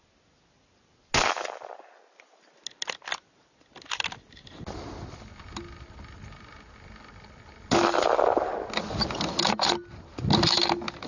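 Two rifle shots from a .223 Remington, about six and a half seconds apart, each a single sharp crack that dies away quickly. After the second come two quick sharp clicks and a stretch of rustling handling noise.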